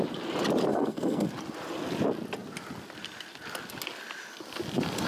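Mountain bike riding down a rough dirt trail: tyres on loose dirt, with sharp rattles and knocks from the bike over bumps and wind buffeting the camera microphone. It quietens through the middle and picks up again near the end.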